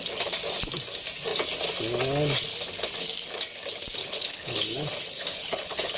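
Green mussels in their shells sizzling in hot oil with sautéed garlic and onion, stirred with a plastic rice paddle. A steady frying hiss runs under frequent light clicks of shells and paddle against the pot.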